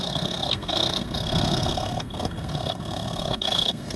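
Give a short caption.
Slim hand file rasping back and forth over a small brass letter clamped in a steel bench vice, in runs of strokes broken by short pauses.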